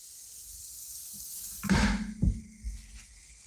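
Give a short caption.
Waffle batter sizzling on the hot plates of a Dash mini waffle maker, a steady hiss.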